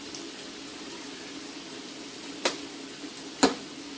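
Butter, garlic and dried parsley sizzling steadily in a pan, with a faint steady hum underneath. Two sharp knocks about a second apart cut in past the middle.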